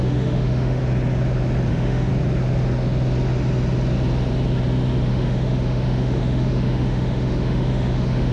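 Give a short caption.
Steady drone of a single-engine propeller plane in flight, heard from inside its cabin: a deep even engine hum with rushing air noise over it, unchanging throughout.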